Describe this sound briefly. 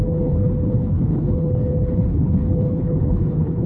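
Airbus A321 cabin noise heard over the wing during landing and rollout.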